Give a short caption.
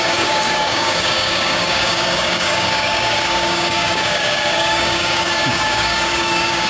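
Small electric motor of a prototype lifting machine running steadily: a constant whine over an even hiss, with no change in pitch.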